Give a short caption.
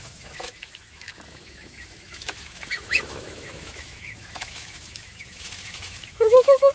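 Muscovy ducks feeding on maggots: a run of quick pecking clicks and rustling of a plastic bag and straw. Poultry calls break in.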